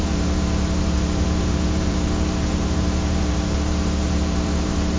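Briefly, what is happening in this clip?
Steady electrical mains hum with a layer of hiss, unchanging throughout, with no other sound standing out.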